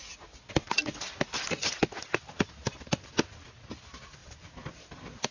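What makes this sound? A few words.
digging tool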